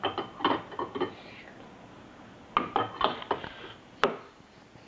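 Toy dishes and utensils knocking and clattering against a plastic toy kitchen, in two short bursts of knocks with a single sharp click about four seconds in.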